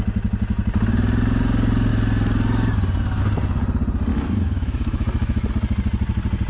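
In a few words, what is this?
ATV engine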